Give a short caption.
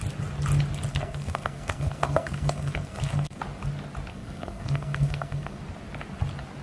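Wire hand whisk stirring thick, wet cake batter in a glass bowl: irregular quick clicks and scrapes as the wires tap and drag against the glass through the batter.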